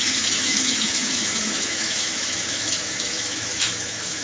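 Faucet running steadily, its stream splashing onto a stainless steel sink drain ring, with one short click near the end.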